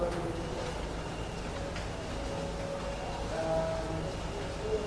from/behind window, Mladinska, Maribor, Slovenia - night cricket, leftovers of rain, bats, distant voices
13 August 2014, ~23:00